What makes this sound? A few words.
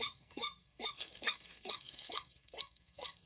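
waterhen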